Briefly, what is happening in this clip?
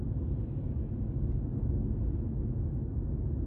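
A car driving on the road, heard from inside: a steady low rumble of road and engine noise.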